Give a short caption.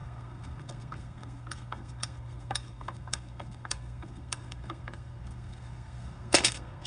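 Light clicks and taps of small metal screws and a hex driver being handled against the plastic extruder parts.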